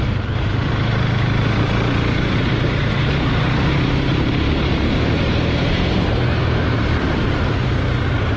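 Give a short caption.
Motorcycle engine running while the bike is ridden, its note rising and falling with the throttle, with steady wind and road noise.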